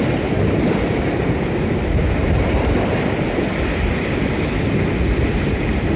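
Wind buffeting the microphone in a steady low rumble, over the wash of sea surf on a rocky shore.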